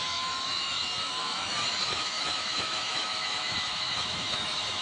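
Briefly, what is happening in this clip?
Handheld angle grinder with an abrasive disc grinding steel off the chipped tongue rail of a railway switch, a steady grinding noise over the motor's whine.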